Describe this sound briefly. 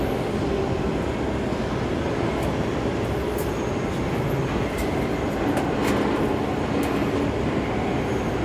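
Steady, loud machinery drone with a few sharp clicks or taps.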